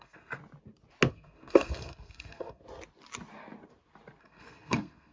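A plastic water bottle being handled close to the microphone: rubbing and light knocks, with sharp knocks about a second in, again a second later, and near the end.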